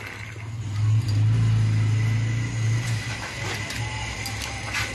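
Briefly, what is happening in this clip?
Hand tools undoing the bolts of an automatic transmission case.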